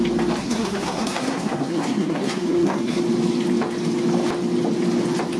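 Prawns sizzling and crackling in hot oil in a frying pan as they brown, stirred with a wooden spatula. A steady hum runs underneath.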